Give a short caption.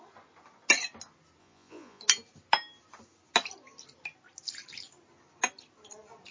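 A metal ladle clinks against ceramic bowls several times.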